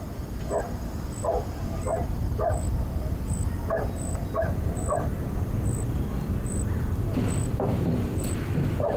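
Footsteps coming down a staircase and across the floor, about one and a half steps a second, with a few heavier knocks near the end. A faint high chirp repeats steadily about every two-thirds of a second throughout.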